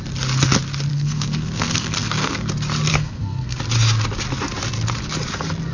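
Plastic wrapping crinkling and styrofoam rubbing as a styrofoam shipping box is unwrapped and pulled open by hand, in dense, irregular crackles.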